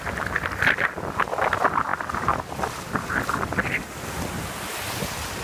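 Shallow surf splashing and washing over pebbles, with wind buffeting the microphone. The splashing eases about three and a half seconds in, leaving a steady hiss of surf.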